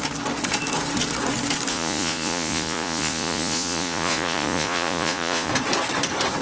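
Food packaging machine running, with a dense crackling clatter as dried food blocks are fed through and a steady low hum over the first few seconds.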